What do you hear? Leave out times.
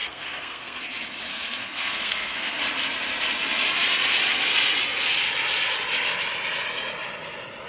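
Viper Jet's jet engine heard as it flies past.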